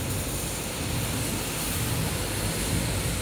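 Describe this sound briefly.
Steady mechanical din of wire mesh machinery running, with no clear rhythm.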